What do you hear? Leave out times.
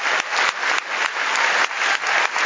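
Audience applauding, a dense steady clapping.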